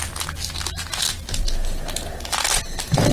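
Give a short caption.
A trading-card hobby box and its foil-wrapped pack being torn open and handled: scattered tearing, crinkling and light clicks of cardboard and foil.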